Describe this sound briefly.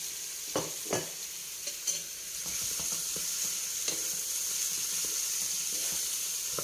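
Pork ribs and sliced onions sizzling in hot oil in a wok, with a wooden spatula scraping and knocking against the pan as they are stirred.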